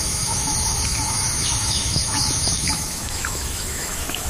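Steady high-pitched drone of insects, with scattered short bird chirps over it and a low background rumble.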